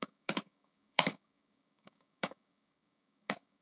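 Computer keyboard keystrokes: about six separate key clicks at an uneven pace, one of them a quick double.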